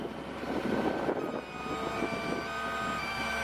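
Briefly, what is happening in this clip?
Hydraulic outrigger of a GMC C7500 digger derrick truck being lowered with the engine running: the hydraulic system whines steadily, its pitch wavering as the lever is worked.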